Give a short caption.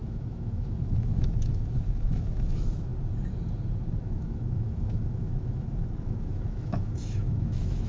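Steady low rumble of a car driving, heard from inside the cabin: engine and road noise, with a few faint brief noises on top.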